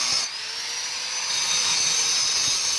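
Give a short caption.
Handheld electric angle grinder grinding a steel exhaust piece.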